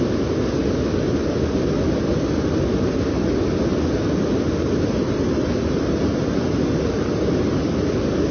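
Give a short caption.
Steady rushing of a flooded river's fast current pouring over a concrete weir, an even, unbroken sound.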